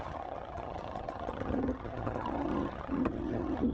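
Dirt bike engine running as the bike is ridden along a trail, with a steady rush of noise and rattling; a sharp knock about three seconds in.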